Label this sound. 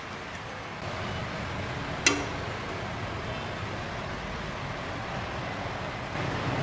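deep frying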